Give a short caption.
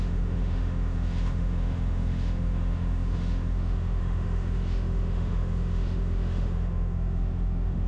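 Scania truck's inline diesel engine idling with a steady, deep rumble.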